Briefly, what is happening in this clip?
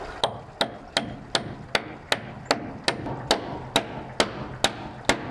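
Brass hammer tapping a copper pipe to drive a brass sleeve back into a sailboat's stern tube.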